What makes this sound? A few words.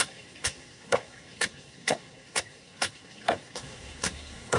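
machete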